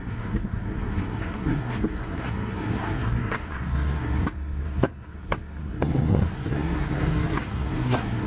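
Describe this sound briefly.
Scraping and many sharp knocks of hard material being worked, with a low engine hum coming and going.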